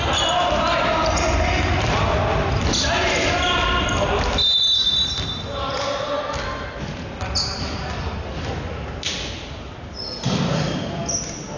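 Indoor basketball game in a large, echoing gym: a basketball bouncing on the hardwood court amid players' and onlookers' voices. A short, high whistle blast, typical of a referee stopping play, comes about four seconds in.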